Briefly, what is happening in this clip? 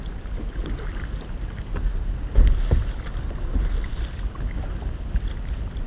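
Kayak paddle strokes dipping and splashing in calm lagoon water, heard from on board a plastic sit-on-top kayak, over a steady low rumble.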